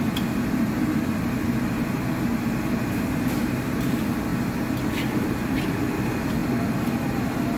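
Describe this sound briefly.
Steady rushing noise of a commercial gas wok burner running at full flame, with a few light clicks of the metal spatula against the carbon-steel wok as the vermicelli is stir-fried.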